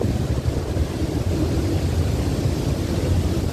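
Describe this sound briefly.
Cyclone-force wind buffeting the microphone as a loud, steady low rumble, over heavy seas breaking below.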